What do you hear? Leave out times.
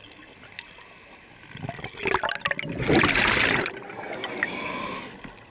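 Scuba diver's regulator breathing underwater.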